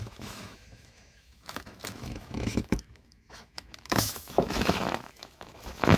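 Foil balloon crinkling and crackling as it is handled and its neck is cut open with a knife, with irregular sharp rustles and tearing of the film.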